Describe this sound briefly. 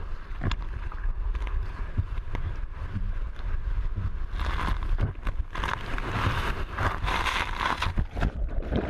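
Ocean sounds on a windy outdoor microphone.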